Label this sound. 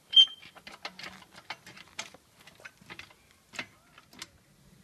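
floor jack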